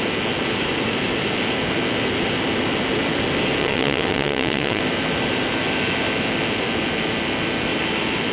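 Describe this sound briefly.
Electric motor and propeller of a foam RC plane running steadily in flight, a constant whine with wind rush, heard from a camera mounted on the airframe.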